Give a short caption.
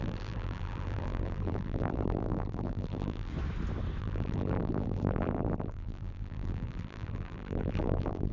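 Wind buffeting the camera microphone as a steady low rumble, with road traffic in the background.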